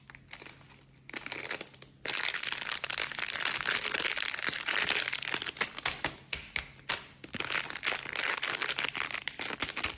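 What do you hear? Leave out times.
Plastic wrapper of a Chupa Chups lollipop crinkling as fingers work it open.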